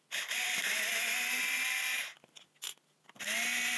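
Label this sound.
electric screwdriver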